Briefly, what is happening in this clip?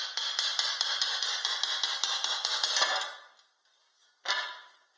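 Glass cutter's wheel scoring a sheet of stained glass.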